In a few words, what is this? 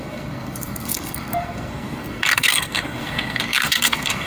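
coins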